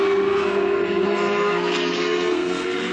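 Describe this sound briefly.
Historic Formula 1 race car engines at high revs passing on a circuit, the engine notes rising and falling as the cars accelerate and slow for corners, with several cars overlapping.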